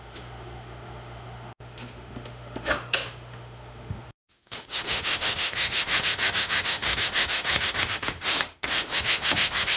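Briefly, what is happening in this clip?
Hand sanding the wooden frame of an antique washstand with a sanding sponge to scuff the old finish before painting.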